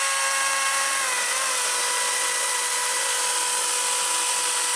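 Makita DUC400 36 V (18 V x 2) brushless cordless chainsaw running at full speed with a steady high whine. About one and a half seconds in its pitch drops slightly and holds lower as the chain bites into a pressure-treated 4x4 post under load.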